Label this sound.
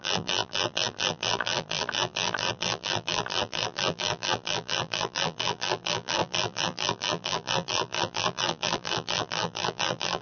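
switch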